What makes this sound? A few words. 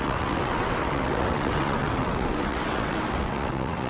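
diesel locomotive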